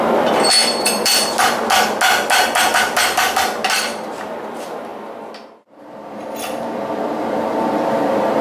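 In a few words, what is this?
hammer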